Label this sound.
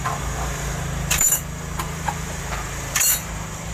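metal tools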